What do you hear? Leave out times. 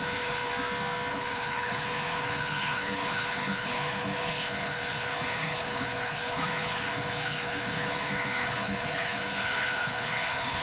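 Electric dog-grooming clippers running with a steady buzzing hum as they shave a dog's coat.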